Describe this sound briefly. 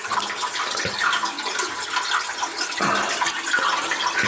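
Water running and trickling inside a cave.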